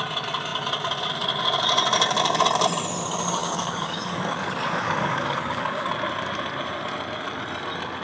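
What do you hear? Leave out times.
Recorded diesel engine and turbocharger sound of a Hornby Class 50 model locomotive, played by its DCC sound decoder through a small square passive-radiator speaker, mixed with the clicking clatter of model wagon wheels running over the track.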